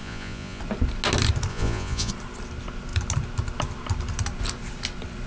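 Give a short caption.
Typing on a computer keyboard: irregular keystroke clicks while naming materials in the software.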